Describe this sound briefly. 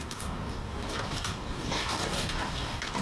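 Hands working an old car wiring loom loose from the chassis: irregular clicks, knocks and rustling of wires and connectors being pulled and handled.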